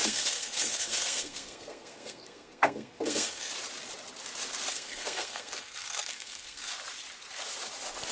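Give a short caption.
Aluminium foil rustling and crinkling as a sheet is pulled off the roll and pressed and folded around a dish, with a few sharp crackles.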